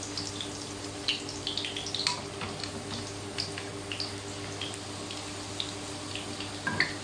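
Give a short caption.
Potato quarters shallow-frying in hot oil in a pan: a steady sizzle with scattered small pops and crackles. Metal tongs turn the potatoes.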